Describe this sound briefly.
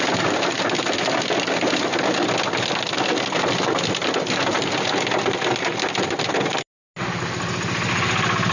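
Hailstones pelting a car's windscreen and body in a dense, loud, continuous clatter.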